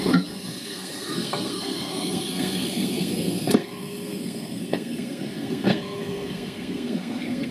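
Railway passenger coaches rolling past behind a steam locomotive: a steady rumble of wheels on rail with a few sharp knocks as the wheels cross rail joints, the loudest about three and a half seconds in, and steam hissing at first.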